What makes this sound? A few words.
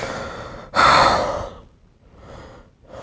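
breathing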